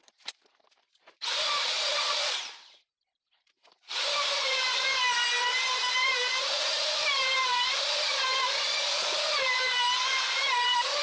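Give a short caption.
Handheld trim router runs briefly, stops.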